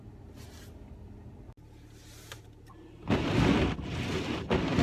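Inside a car with a steady low hum of the idling engine, then, about two-thirds of the way through, the windshield wipers start and scrape loudly over a windshield coated in ice, in rough, uneven bursts as the blades chatter across the frozen surface.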